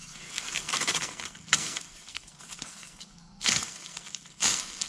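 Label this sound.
machete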